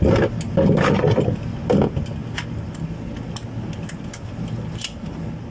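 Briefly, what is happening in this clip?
Metal clinks and rattles of a 3/8-inch ratchet and socket on a car's transmission drain plug.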